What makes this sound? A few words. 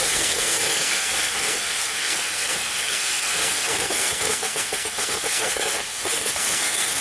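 plasma cutter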